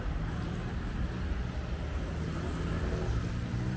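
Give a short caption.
Street traffic with a motor scooter passing close.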